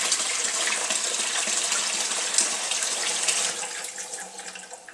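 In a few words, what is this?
water tap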